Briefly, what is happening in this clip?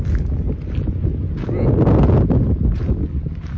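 Wind buffeting a phone's microphone: a loud, low, steady rush.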